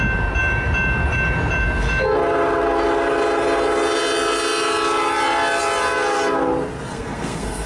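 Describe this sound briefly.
A bell ringing in quick, even strokes.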